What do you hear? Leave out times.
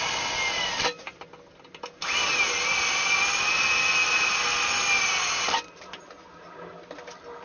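Cordless drill boring holes through aluminium sheet: a steady motor whine in four runs with short pauses between, each stop ending in a sharp click.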